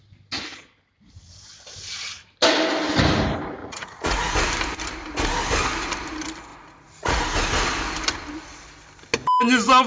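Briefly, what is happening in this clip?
Car engine cranked on the starter in two long attempts without catching, which the driver blames on bad petrol.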